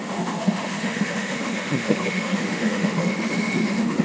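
Ride-on miniature train moving along its track: a steady engine-and-running noise, with a faint high whine joining about a second in.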